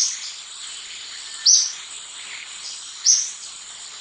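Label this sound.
insects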